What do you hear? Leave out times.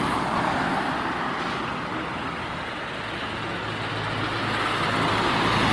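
Road traffic.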